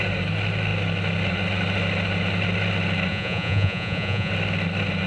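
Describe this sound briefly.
Quadcopter drone's electric motors and propellers whirring steadily, heard close up from the onboard camera.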